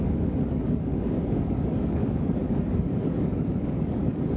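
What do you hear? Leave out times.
Steady low rumble inside an Airbus A320's cabin during the climb after takeoff: jet engine noise and airflow heard from a window seat over the wing.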